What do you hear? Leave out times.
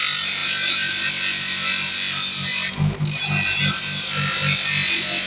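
Bench grinder motor humming while a rusty steel tong handle is pressed against its spinning abrasive disc, a steady hissing grinding noise as the rust is sanded off.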